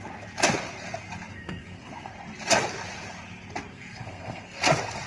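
Water splashing and sloshing in three surges about two seconds apart, as men standing waist-deep heave a wooden mooring pole at a boat's side.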